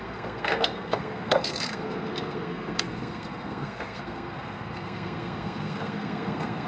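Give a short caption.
Hand tools working the bolts of a metal engine cover.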